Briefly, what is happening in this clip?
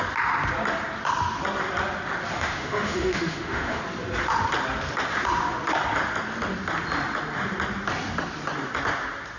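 Table tennis rally: a plastic ball hit back and forth between bats, one faced with long-pimpled rubber, and bouncing on the table.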